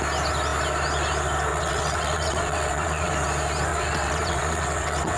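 Outdoor ambience: many small birds chirping over a steady low hum, with a few faint knocks near the end.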